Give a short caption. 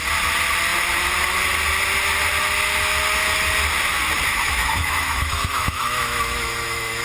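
Rotax Max 125 kart's single-cylinder two-stroke engine running hard on track, heard onboard over a steady rushing hiss.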